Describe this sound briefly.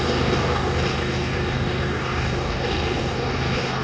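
BNSF diesel locomotives working upgrade with a loaded oil train: a steady, deep engine drone with a thin high whine, slowly fading.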